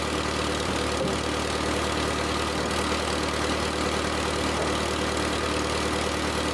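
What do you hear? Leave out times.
Old tractor engine running as it drives.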